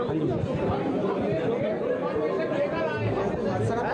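Crowd chatter: many people talking at once, overlapping voices with no one voice standing out.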